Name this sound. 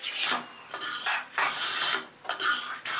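woodworking hand tool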